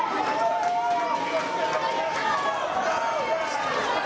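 Many people talking at once: steady crowd chatter from a seated audience, with no single voice standing out.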